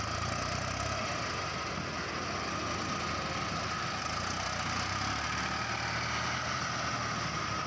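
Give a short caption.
A 50 HP diesel tractor running steadily under load as it pulls a fully loaded sugarcane trailer past, mixed with road traffic.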